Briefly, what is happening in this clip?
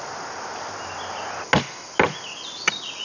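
A hatchet chopping through a thumb-thick green sapling.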